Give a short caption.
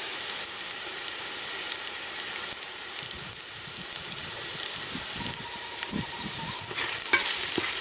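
Onions, green chillies and leaves sizzling in hot oil in a clay pot, stirred with a wooden spoon.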